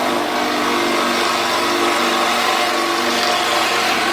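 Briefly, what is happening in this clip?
Harbor Freight floor drill press running, its dull bit boring into a wood block with a steady motor hum under the loud rasp of cutting.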